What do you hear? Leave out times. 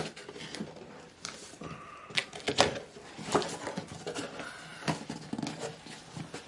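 A small cardboard shipping box being opened and handled by hand: irregular crackles, knocks and scraping rustles of cardboard.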